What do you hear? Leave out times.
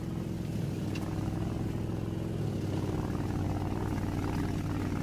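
Engine of a ride-on grass-cutting mower running steadily under load as it is driven through tall grass.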